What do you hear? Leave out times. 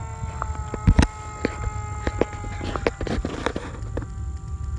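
Electric motor of an E-flite Timber RC model plane whining steadily at low throttle as it taxis, with scattered clicks and knocks.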